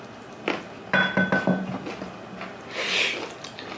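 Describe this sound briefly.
Close-up eating sounds: biting and chewing with wet, smacking mouth noises from people eating balbacua and fish by hand, with scattered short clicks.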